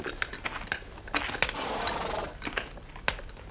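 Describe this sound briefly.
A few scattered small clicks and light clinks, as of objects being handled on a table.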